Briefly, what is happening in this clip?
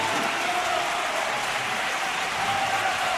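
Large audience applauding steadily.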